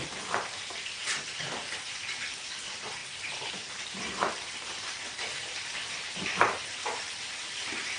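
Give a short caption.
Fish frying in hot oil in a pan, a steady sizzle, with a few sharp taps of a kitchen knife on a plastic chopping board as a red onion is sliced.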